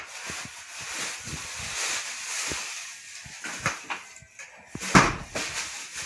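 A cat and a small dog tussling on a cloth-covered couch: rustling and scuffling of the fabric, with scattered knocks and a thump about five seconds in.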